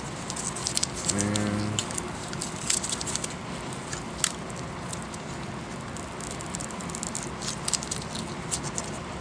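Scattered light clicks and ticks as the glued logic board of an iPad mini is pried and wiggled loose from its aluminium housing with a metal pry tool and gloved fingers.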